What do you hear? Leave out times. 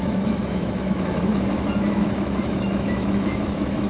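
A NABI 416.15 transit bus's Caterpillar C13 inline-six diesel, heard from inside the bus.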